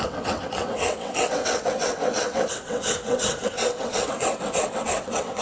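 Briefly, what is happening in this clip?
Hand woodworking tools on wood in turn.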